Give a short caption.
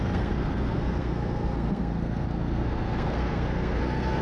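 Racing kart's engine heard onboard at speed.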